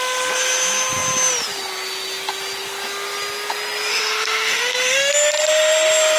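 Motor and propeller of a scratch-built radio-control airplane in flight, a steady whine. It drops in pitch about one and a half seconds in as the throttle eases, then climbs again from about four and a half seconds in, with a few sharp clicks near the end.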